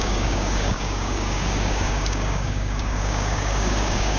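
Steady roar of whitewater pouring through a lake spillway, with a light knock about a second in.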